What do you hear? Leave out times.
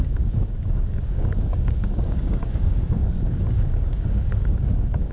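Steady heavy wind rumble buffeting the microphone of a handlebar-mounted camera on a road bike moving at speed.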